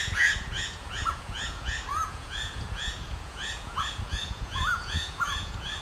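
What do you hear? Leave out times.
Striated laughingthrush calling.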